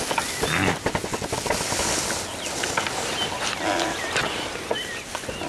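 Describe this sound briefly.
Puppies play-fighting on grass.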